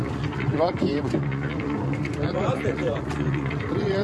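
Sausage-meat mixer running steadily, its paddle churning through ground meat in a tub. People talk over it a few times.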